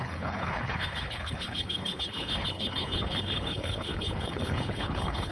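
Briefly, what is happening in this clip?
Traffic noise heard from a moving motorcycle following a lorry: engine, tyre and wind noise.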